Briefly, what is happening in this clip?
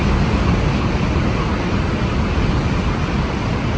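An N700-series Tokaido Shinkansen train passing through the station at speed without stopping: a steady rush of air and wheel noise.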